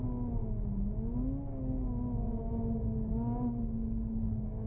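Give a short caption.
Honda Civic Type R EP3's K20 2.0-litre four-cylinder engine heard from inside the cabin at full throttle on track.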